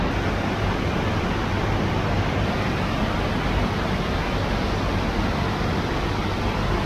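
Steady, even background hiss with no distinct knocks or clinks.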